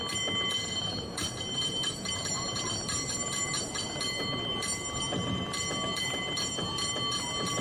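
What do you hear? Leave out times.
A cable car bell rung in a fast, rhythmic bell-ringing routine, with rapid strikes over the bell's steady ringing tones throughout.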